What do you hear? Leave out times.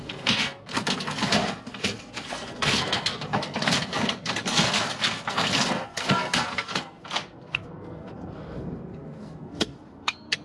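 Lengths of extruded 6063 aluminum clattering and scraping against one another as they are handled and slid into a pile.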